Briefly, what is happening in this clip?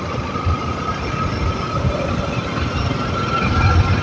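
Motorcycle with a stock exhaust being ridden on the road, its engine running under wind rumble on the onboard microphone, with light traffic around.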